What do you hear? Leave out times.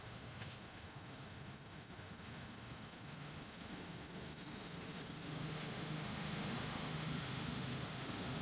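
Insects droning outdoors in one steady high-pitched whine, over a low steady rumble.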